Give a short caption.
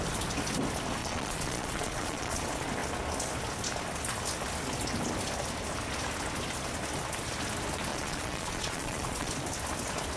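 Heavy rain falling steadily: a dense, even patter with scattered sharper drops.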